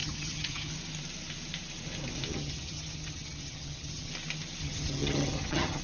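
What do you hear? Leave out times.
Thick bone-in Angus beef steak sizzling in butter in a cast iron pan.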